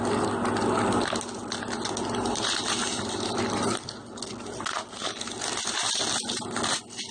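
Rustling and crinkling as a plastic Blu-ray case is handled and opened, with a few sharp plastic clicks.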